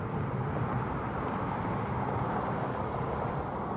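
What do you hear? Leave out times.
Airbus A320-family twin-engine jet climbing out after takeoff.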